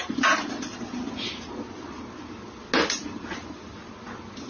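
A few sharp clinks and knocks of hard objects striking each other: two near the start and a loud one about three seconds in, with fainter clicks between.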